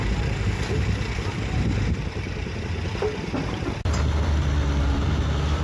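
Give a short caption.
Construction-site noise: a steady low engine hum with scattered knocks, clicks and scrapes of tools.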